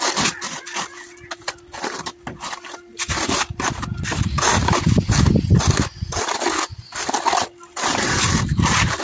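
Notched steel trowel scraping through tile adhesive on a concrete floor in repeated sweeping strokes, combing the adhesive into ridges.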